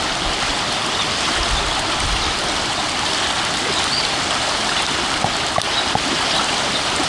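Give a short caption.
Stream water running steadily.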